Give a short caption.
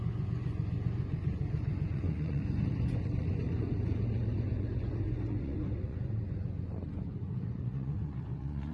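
Diesel truck engines running, heard as a steady low rumble across several short clips.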